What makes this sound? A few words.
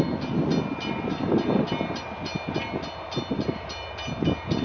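locomotive bell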